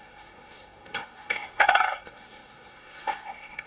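A few light knocks and clinks as a plastic tub of fiber paste and other craft supplies are handled and set down on the table, the busiest cluster about two seconds in.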